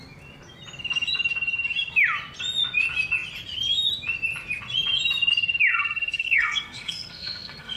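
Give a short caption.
Common iora (cipoh) singing.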